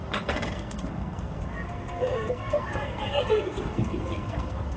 Spreeschloßstr., Oberschöneweide, Berlin - BVG ferry boat, jetty
the BVG ferry boat crosses the river Spree here each 20min., sunny sunday afternoon, many people with bikes.
(tech note: SD702, Audio Technica BP24025)